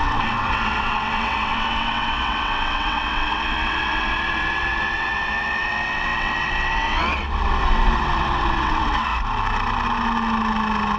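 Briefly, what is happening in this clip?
Arrma Typhon 6S RC buggy's brushless electric motor and gear drive whining at speed, heard from on board the car over a steady rush of road noise.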